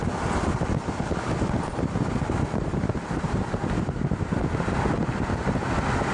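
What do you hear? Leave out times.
Car driving, heard from inside the cabin: a steady rumble of engine and road noise with a rough crackle of wind or handling on the microphone.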